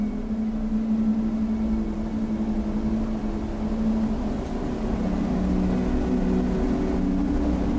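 A steady low mechanical hum made of several held tones, which shift a little lower about five seconds in.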